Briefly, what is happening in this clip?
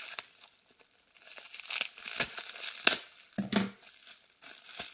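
Plastic stretch wrap around bundles of old books crinkling and tearing as the bundles are handled and unwrapped, in scattered crackles with a few sharp knocks.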